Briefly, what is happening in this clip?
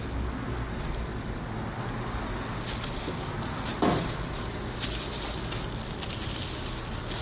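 A hot crepe griddle sizzling and crackling faintly over a steady low hum.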